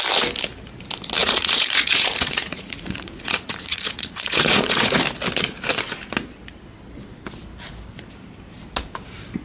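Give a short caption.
Soft clicks and shuffling of trading cards being handled.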